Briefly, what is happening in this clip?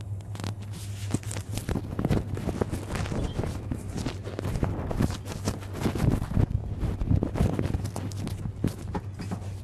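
ATR 72-600 turboprop engine starting, heard from inside the cabin.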